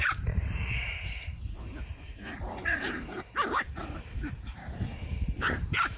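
Puppies play-fighting and giving short, high-pitched yips and barks: two near the start, one in the middle, and three in quick succession near the end, over a low rumble.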